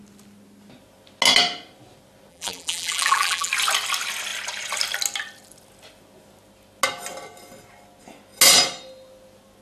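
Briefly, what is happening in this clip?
Aluminium steamer pot and its perforated insert being handled, with several sharp metallic clanks and a brief ring as they are knocked and set down.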